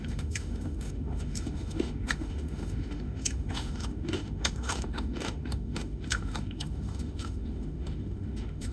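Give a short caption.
Close-miked eating sounds of fried fish: quiet, irregular crisp crackles and clicks as the fish is broken apart by hand and chewed.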